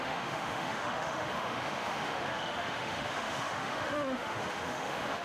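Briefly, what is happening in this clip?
Busy shopping-mall crowd hubbub: a steady wash of many people's chatter and movement.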